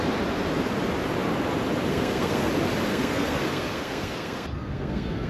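Sea surf washing onto a beach, with wind buffeting the microphone. About four and a half seconds in, the high hiss drops away abruptly.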